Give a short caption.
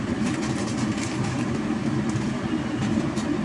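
Pot of water at a rolling boil with instant noodles cooking in it: a steady low bubbling rumble scattered with small pops and crackles.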